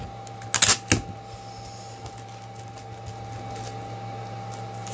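Hands handling and folding thin tissue paper on a wooden desk: a few short rustles and taps in the first second or so and one more near the end, over a steady background hum.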